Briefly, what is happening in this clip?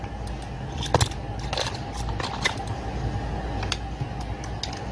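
Scattered clicks and taps of a screwdriver and hard plastic parts as the carburetor is unscrewed and worked loose from a Husqvarna 440 chainsaw, over a steady background hum.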